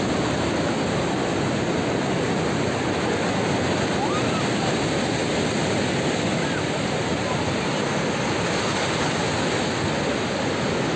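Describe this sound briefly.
Ocean surf on a sandy beach: a steady rush of small breaking waves and water washing up over the flat wet sand.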